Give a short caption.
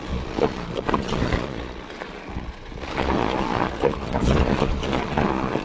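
Mountain bike rolling fast down a rocky trail: tyres crunching over loose stones and gravel, with wind rushing on the microphone and frequent clicks and knocks as the bike rattles over the bumps.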